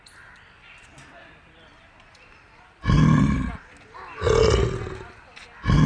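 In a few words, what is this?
bear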